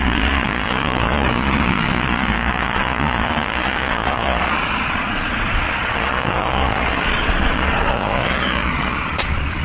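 Road traffic passing on the adjacent street: tyre and engine noise that swells and fades over the first few seconds, with a second, weaker swell after about six seconds. A single sharp click near the end.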